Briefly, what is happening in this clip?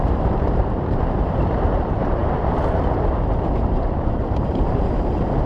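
Steady rush of airflow over a hang glider in flight, buffeting the wing-mounted camera's microphone.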